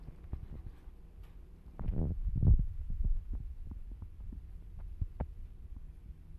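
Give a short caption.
Several kittens eating cat food together.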